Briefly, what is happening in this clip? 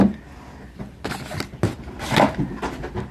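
Handling noises: a few scattered sharp knocks and clicks of small objects being moved and set down on a wooden table.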